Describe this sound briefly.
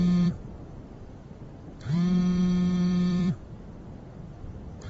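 Mobile phone buzzing on vibrate with an incoming call.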